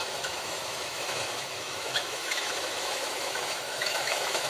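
Slot.it Ford GT40 slot cars running on a plastic track: a faint, steady high hiss of the small electric motors and the tyres and pickup braids on the rails, with a few light clicks.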